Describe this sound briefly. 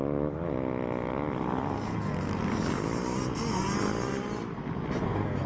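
Several dirt bike engines revving on a motocross track, overlapping, their pitch rising and falling as riders accelerate, shift and back off.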